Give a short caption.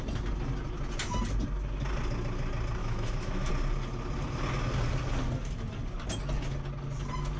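Zetor tractor's diesel engine running steadily, heard from inside the cab, with several sharp knocks and clanks.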